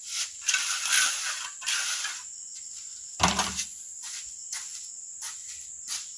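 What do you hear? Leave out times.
Steel trowel scraping and smearing cement mortar during wall plastering.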